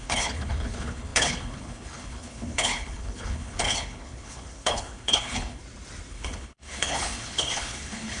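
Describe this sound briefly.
Fried cauliflower pieces being tossed in sauce in a frying pan: a metal utensil scrapes and taps against the pan in irregular strokes over a faint sizzle.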